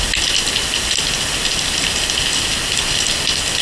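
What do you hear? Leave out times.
Underwater ambience picked up by a camera in a waterproof housing on the seabed: a faint steady hiss with scattered sharp clicks and crackles.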